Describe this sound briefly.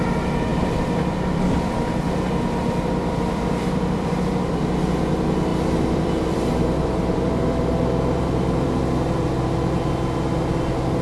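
Mercedes-Benz O 530 G Citaro articulated bus's diesel engine idling steadily at a stop.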